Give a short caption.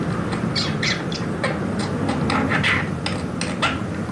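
Budgerigar chattering quietly.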